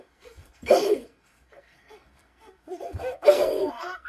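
A baby laughing and squealing in three short bursts, the longest near the end.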